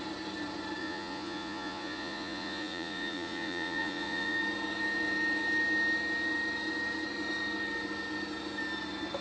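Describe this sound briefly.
Electric meat grinder running steadily with a motor whine, grinding cubed venison and pork; its pitch wavers slightly now and then as meat is pushed down the throat with the plastic stomper.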